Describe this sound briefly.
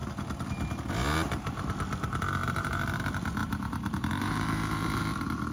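Small quad bike (ATV) engines running as the riders pull away.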